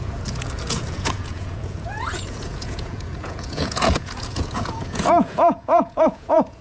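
An animal call of five short pitched notes, each rising and falling, in quick succession at about four a second near the end. Earlier come a few sharp knocks from handling the cardboard apple box.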